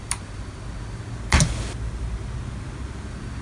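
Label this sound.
mouse click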